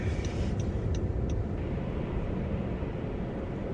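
Steady low rumble of a car's engine and road noise heard from inside the cabin, with a few faint ticks in the first second and a half.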